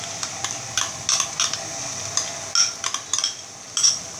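A spoon knocking and scraping against a sauce cup and a non-stick wok, several sharp clinks scattered through the middle, over a faint steady sizzle of garlic and onion frying in olive oil.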